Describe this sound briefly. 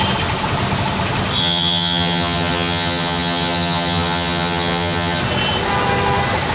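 Steady traffic noise of a congested city street: vehicle engines running in a jam, with people's voices in the background.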